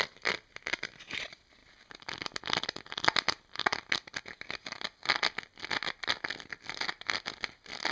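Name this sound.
fingernail scratching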